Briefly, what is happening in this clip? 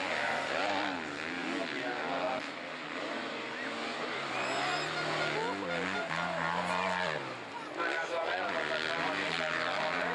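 Enduro motorcycle engines revving hard, their pitch rising and falling continually with the throttle.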